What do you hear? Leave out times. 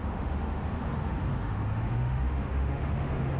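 Downtown street traffic: vehicle engines running and passing over a steady low rumble, with engine pitch rising a few times.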